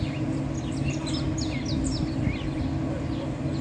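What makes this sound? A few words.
machine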